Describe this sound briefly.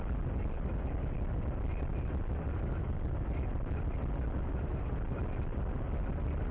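Loud, steady low rumble of vehicle engines idling in stopped traffic.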